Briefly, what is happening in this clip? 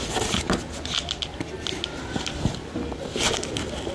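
A cardboard parcel box being handled and its packing tape slit with a blade: scattered taps, scratches and knocks on the cardboard.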